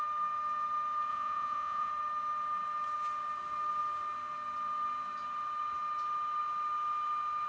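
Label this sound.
model locomotive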